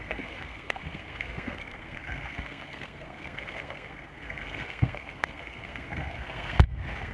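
Water rushing and splashing against a kayak's bow as it is paddled along, with a few light clicks and knocks against the hull; a sharp knock near the end is the loudest sound.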